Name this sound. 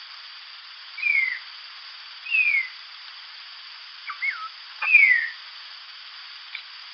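starling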